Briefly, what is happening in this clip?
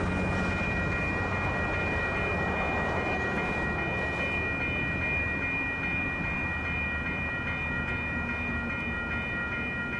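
Railroad grade-crossing warning bell ringing steadily over the rumble of a passing train.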